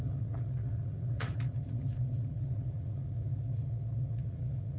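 Steady low room hum with a faint steady higher tone above it, and one sharp click about one and a half seconds in.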